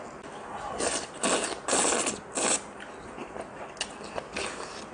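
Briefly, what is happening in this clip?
A person slurping ramen noodles with chopsticks.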